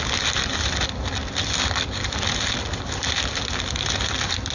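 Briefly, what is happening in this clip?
A rice-filled brown paper bag crinkling and rustling as it is pressed and smoothed flat by hand, with the rice grains shifting inside.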